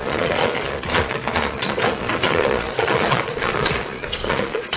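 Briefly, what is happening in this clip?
Chopsticks and balls clattering and rattling inside plastic buckets as two people rummage blindly for balls, a busy run of irregular clicks and knocks.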